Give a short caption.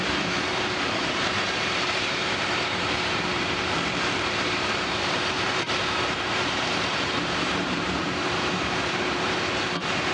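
Cat 345D L hydraulic excavator's diesel engine running steadily under working load while it digs, with a constant steady tone over the engine noise and a few faint knocks.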